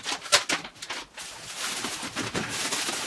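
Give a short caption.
Cardboard box being opened and unpacked by hand: scraping and rustling of cardboard flaps and plastic wrapping, with many small irregular clicks and knocks.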